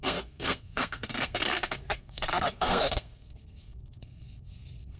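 Packing tape pulled off its roll in a run of short rasping tugs, then one longer, louder pull about two and a half seconds in, as it is wound around a tree's root ball; it stops a little after three seconds in.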